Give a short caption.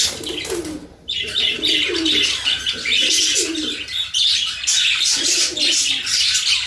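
A group of budgerigars chirping and chattering without pause, a dense high twittering. Lower calls come in short spells now and then.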